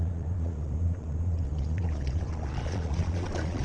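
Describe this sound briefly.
A hooked striped bass splashing and thrashing at the surface as it is played to the side of a kayak, in a series of short irregular splashes over a steady low rumble.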